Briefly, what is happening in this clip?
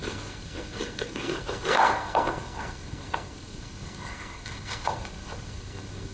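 Chef's knife slicing through a yellow bell pepper and knocking on a white plastic cutting board: a handful of sharp, irregularly spaced knocks.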